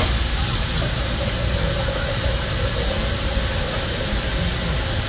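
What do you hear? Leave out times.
Bell peppers and red onion sizzling steadily in olive oil in a frying pan on a gas burner.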